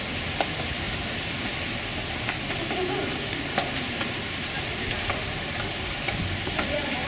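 Steady outdoor background hiss with faint distant voices and a few scattered light clicks.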